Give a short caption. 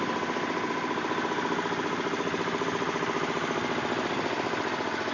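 Small single-cylinder stationary diesel engine running steadily at constant speed, belt-driving a brick-making machine.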